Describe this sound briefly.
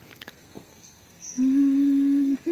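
A woman humming a slow tune in long held notes.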